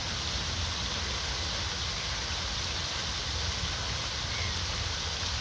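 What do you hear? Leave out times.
Falling water splashing steadily into a pond, an even rushing hiss with a low rumble underneath.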